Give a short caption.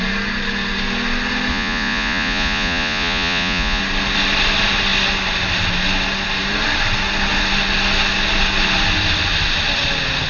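Snowmobile engine running under throttle while riding.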